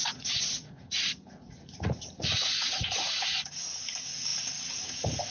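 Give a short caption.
Hand-held spray bottle misting a durag: several separate bursts of spray hiss, the first the longest.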